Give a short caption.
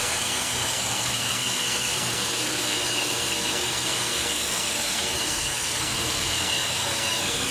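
Handheld angle grinder grinding the steel roof of a caboose.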